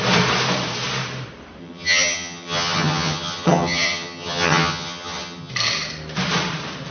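Glassware and bar tools clinking and clattering on a bar counter in a string of short bursts, with a sharp knock about three and a half seconds in.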